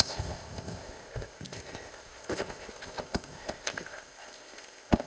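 Scattered sharp knocks and taps as a freshly caught red snapper is unhooked and handled on a fiberglass boat deck, over a low rumble of wind on the microphone that fades near the end.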